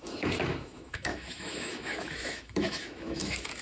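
Paper and tape being handled on a tabletop: soft rustling with a few light taps and clicks.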